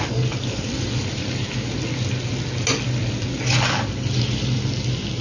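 Metal spoon scraping sizzling mutton curry out of a hot kadai (wok), as the cooked-down masala is moved into a pressure cooker. There is a sharp clink of metal on metal about two and a half seconds in, then another scrape a second later, over a steady low hum.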